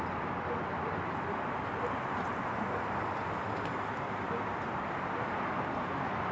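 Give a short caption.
Steady hum of road traffic on the elevated highway, an even rushing noise that does not change.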